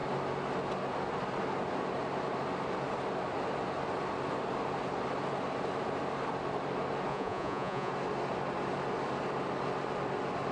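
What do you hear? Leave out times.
Cabin running noise of a Suzuki Every kei van with Auto Gear Shift and a 660 cc three-cylinder engine, cruising steadily at expressway speed. The noise is a steady engine drone with a low hum, under tyre noise from the wet road.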